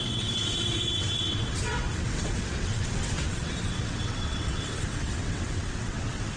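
Road traffic running with a steady rumble. A vehicle horn toots for about a second near the start, then a shorter honk follows about one and a half seconds in. A single sharp click comes a little later.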